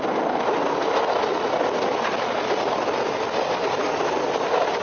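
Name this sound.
freight train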